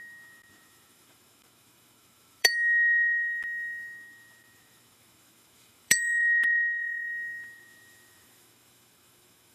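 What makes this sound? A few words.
bell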